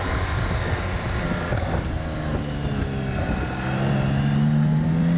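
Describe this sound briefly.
BMW K1600GTL's inline six-cylinder engine under way, its pitch dropping and climbing several times as the throttle is eased off and opened again.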